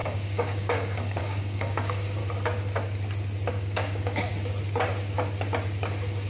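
Wooden spatula stirring and scraping in a nonstick frying pan, giving irregular clicks and knocks over a light sizzle of garlic and chilies frying in oil. A steady low hum runs underneath.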